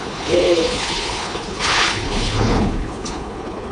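Objects being moved about on a cupboard shelf: a short rush of scraping noise about halfway through and a small click a little later. A brief murmur of voice comes about half a second in.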